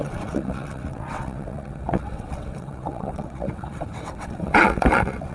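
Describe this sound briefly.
Steady low rumble of wind and water around a small fishing boat.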